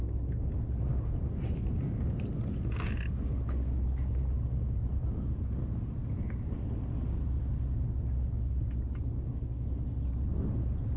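Strong wind rumbling steadily on the microphone, with a few faint clicks and knocks, the clearest about three seconds in.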